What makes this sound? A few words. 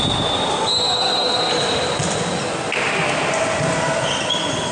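shoe squeak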